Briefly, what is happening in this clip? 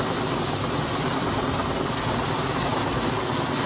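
Heavy-lift helicopter hovering close overhead with a suspended load, its rotor and engine noise loud and steady.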